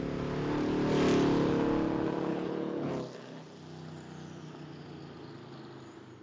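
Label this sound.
car engine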